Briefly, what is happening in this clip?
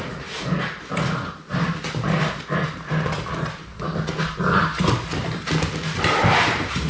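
Labrador Retriever puppies playing and scuffling on a wooden floor, their claws and paws making many quick clicks and taps, with a few brief puppy whines.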